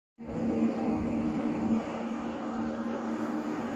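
Steady mechanical drone with a low hum, a little louder for the first two seconds and then settling.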